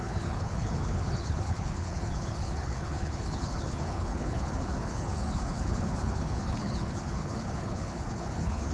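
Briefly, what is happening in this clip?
Boeing 787-9 airliner on final approach.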